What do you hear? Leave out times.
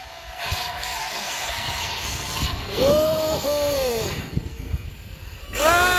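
Wind rushing past the microphone and the rumble of a zipline trolley running along its steel cable. A rider's wordless yells come over it.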